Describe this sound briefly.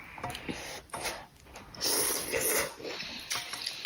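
A person slurping and chewing instant noodles.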